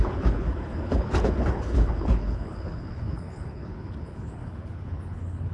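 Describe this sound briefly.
TTC Flexity Outlook low-floor streetcar running on its rails, with a low rumble and wheel clatter.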